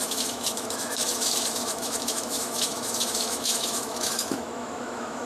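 Dry seasoning rub sprinkled from a shaker onto raw ribeye steaks and aluminium foil, the grains landing in a rapid, irregular patter of tiny clicks that stops about three-quarters of the way through.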